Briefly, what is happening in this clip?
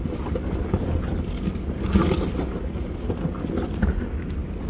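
Jeep rolling slowly down a rocky dirt trail: a steady low engine-and-tyre rumble, with a few sharp knocks and rattles as it goes over rocks.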